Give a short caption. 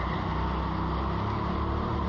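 Go-kart running hard at speed, heard from the driver's seat, its motor loud and steady with tyres scrubbing on the smooth indoor track through the corners.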